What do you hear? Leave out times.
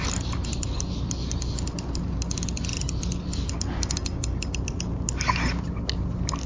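Spinning fishing reel clicking irregularly while a hooked fish is fought.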